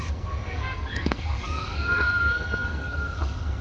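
Distant girls' voices from the soccer field, with one high-pitched scream held for about two seconds in the middle. A low steady hum runs underneath.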